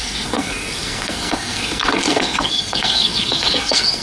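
Scattered sharp metallic clicks and rattles of a door lock being picked, thickening towards the end as the latch gives and the door opens, over faint outdoor birdsong.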